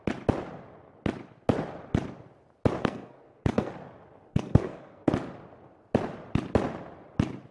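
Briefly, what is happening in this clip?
Fireworks display: aerial fireworks bursting in a rapid, nearly continuous run of bangs, each echoing away.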